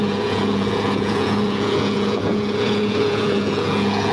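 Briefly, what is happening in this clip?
Caterpillar D6R XL crawler bulldozer running steadily under load as it moves forward, pushing brush and soil with its blade.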